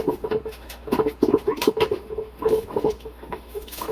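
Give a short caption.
A meerkat's claws scratching and tapping at a plastic dome cat toy as it digs into the holes: a steady run of irregular clicks, scrapes and patters, over a low hum that comes and goes.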